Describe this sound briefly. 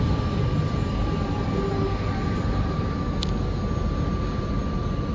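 SEPTA electric commuter train running at speed, heard from the cab: a steady low rumble of wheels on rail with a thin, steady whine throughout.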